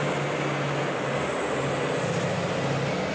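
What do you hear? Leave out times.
Heavy machinery running, a steady loud engine drone.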